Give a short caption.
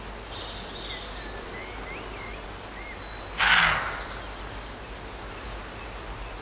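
Roe deer barking: three short, loud barks.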